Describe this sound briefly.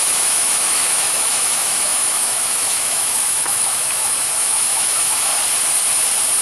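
Steady high-pitched insect drone, unbroken, over an even background hiss.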